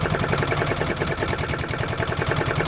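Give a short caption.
Outrigger boat's engine running steadily under way, with rapid, even exhaust beats.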